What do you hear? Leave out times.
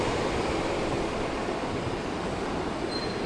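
Electric commuter train's VVVF inverter and traction motors whining as it accelerates.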